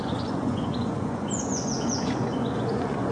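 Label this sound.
bird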